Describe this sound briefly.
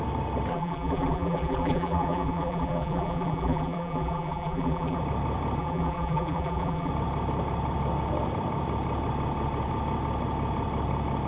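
Inside the rear of a 2004 Neoplan AN459 articulated diesel transit bus: its Caterpillar C9 engine running steadily, a low drone with a steady high-pitched whine over it.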